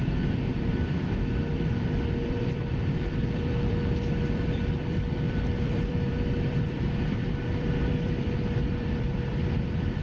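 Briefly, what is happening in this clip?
Cabin noise of a Boeing 737-800 airliner in flight: the steady rush of its jet engines and airflow, with a constant hum running through it. The aircraft is in its descent toward landing.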